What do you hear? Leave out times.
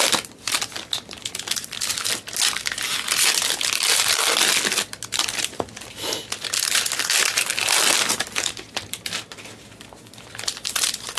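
Panini Prizm basketball card pack wrappers crinkling and tearing as they are opened by hand, in irregular bursts of rustling.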